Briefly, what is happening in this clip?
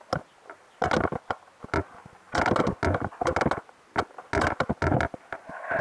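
A plastic jar being handled close by: scattered taps and clicks.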